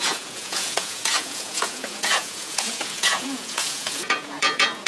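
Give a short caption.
Okonomiyaki sizzling on a griddle.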